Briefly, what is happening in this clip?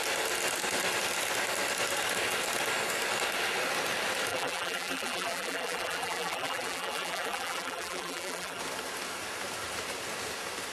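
N-gauge model of the Hokutosei sleeper train running past on the layout's track: a rapid, fine clicking rattle of the wheels on the rails.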